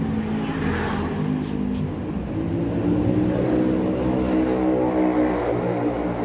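Motor vehicle engine running close by, its pitch rising a little about halfway through as it speeds up.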